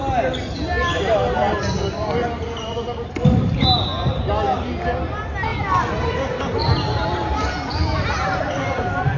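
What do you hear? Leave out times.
Basketball dribbled and bouncing on a hardwood gym floor during play, with indistinct calls and chatter from players and spectators throughout.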